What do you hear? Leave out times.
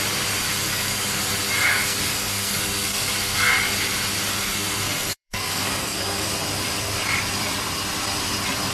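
Oxy-fuel cutting torch hissing steadily as its flame cuts through steel plate.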